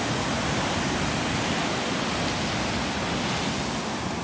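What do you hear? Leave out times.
Surf breaking on the shore: a steady rush of noise with no pauses or sudden sounds.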